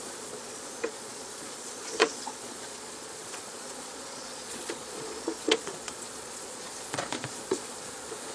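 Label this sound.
honeybees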